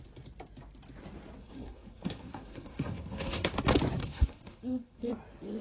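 Domestic pigeons cooing in a loft. A loud burst of flapping and scuffling starts about two seconds in and peaks near four seconds as a pigeon is grabbed by hand.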